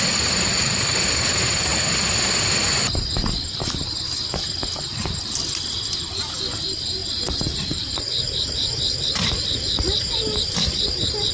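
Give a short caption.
Insects trilling in rapid, even pulses: a very high trill first.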